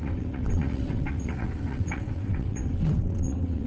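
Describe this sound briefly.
Hydraulic excavator's diesel engine running steadily under working load, heard from inside the cab.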